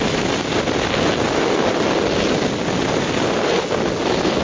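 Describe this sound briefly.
Wind rushing over a helmet-mounted camera's microphone while snowboarding downhill, mixed with the snowboard scraping over chopped-up snow; a steady, rough rush that wavers in loudness.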